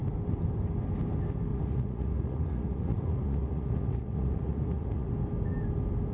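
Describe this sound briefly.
Airbus A320 cabin noise during the arrival descent, heard by the over-wing window: a steady, deep rumble of jet engines and airflow past the fuselage.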